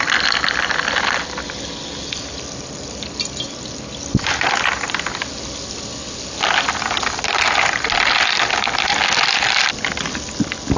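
Cranberry juice poured into a glass of ice and sparkling water. After a pause and a single sharp tap, there is a longer spell of liquid and ice moving in the glass, with a few small clinks near the end.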